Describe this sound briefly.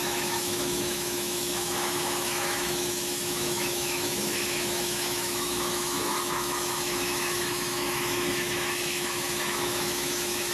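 Blast cabinet nozzle hissing steadily as compressed air and blast media hit an aluminium engine cover. The hiss shifts a little as the nozzle moves over the part, over a steady hum.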